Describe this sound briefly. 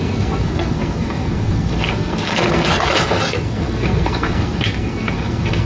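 Close-miked chewing of fried chicken and french fries, with a few louder bursts of paper rustling as food is taken from the box and the fry sleeve.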